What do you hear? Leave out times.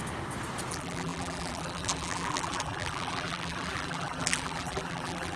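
Steady rumble of motorway traffic with a constant low hum underneath.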